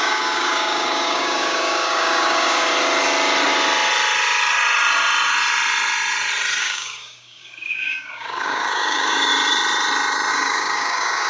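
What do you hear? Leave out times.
Stationary power tool cutting through a plastic workpiece as it is fed by hand.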